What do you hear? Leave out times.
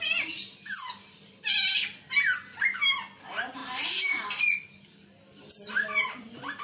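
A caged male samyong singing vigorously: a long run of rapid, varied chirps and quick up-and-down whistled notes, broken by a few short pauses.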